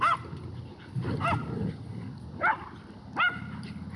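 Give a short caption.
Black mouth cur hog dogs and another dog barking and yipping in quick clusters of short, sharp calls as they attack a wheelbarrow, over a steady low rumble.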